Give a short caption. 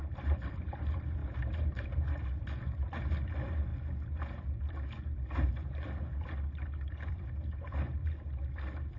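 Wind buffeting the microphone in a steady low rumble, with water rushing and splashing irregularly against a Laser dinghy's hull as it sails through choppy water.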